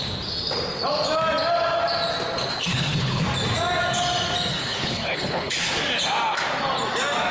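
Indoor basketball game: a ball dribbling on a hardwood court, with short sharp impacts throughout and sneakers squeaking, amid voices from players and spectators in a large gym.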